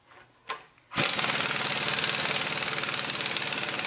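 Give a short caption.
Impact wrench hammering rapidly and steadily, running the 5/8 bolt and nut down on a drill opener's main arm pivot.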